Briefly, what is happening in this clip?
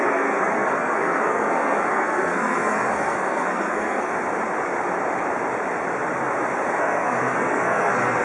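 Trensurb Hitachi electric multiple unit pulling out of the station.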